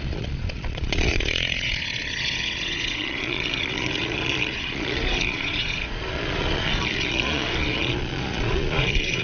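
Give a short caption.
Mini dirt bike engines heard from on board the rider's own bike.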